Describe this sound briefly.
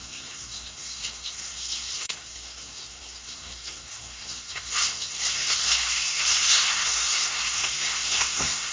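Ground pork and diced onion sizzling as they fry in a granite-coated nonstick pan, with a plastic slotted spatula scraping and stirring them in stretches.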